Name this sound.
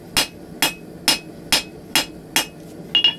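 hammer on anvil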